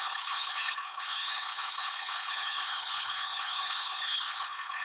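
Electric gear motors of an RC Huina 580 excavator whining as the machine works, the pitch wavering up and down with the load. The whine thins out briefly about a second in and again near the end.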